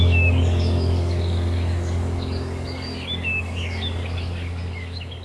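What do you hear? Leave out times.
Birds chirping over a steady low hum.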